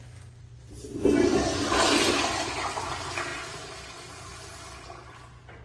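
Toto CT705E flushometer toilet flushing: a sudden rush of water starts about a second in, is loudest for the next second or so, then dies away over a few seconds.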